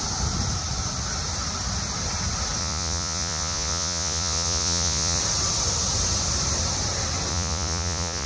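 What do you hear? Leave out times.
Chorus of Brood X periodical cicadas, a steady, loud, high-pitched drone, over the low, steady rumble of highway traffic.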